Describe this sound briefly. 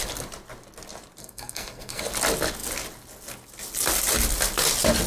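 Hands opening a cardboard trading-card box and handling the foil-wrapped card packs inside: cardboard tearing and scraping, wrapper crinkling and light knocks, coming in irregular bursts.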